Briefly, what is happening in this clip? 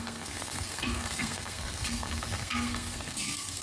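Sliced onions sizzling as they fry in hot oil, stirred now and then.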